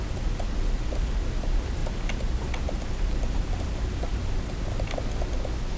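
Light computer mouse and keyboard clicks at irregular intervals, a few a second, over a steady low hum.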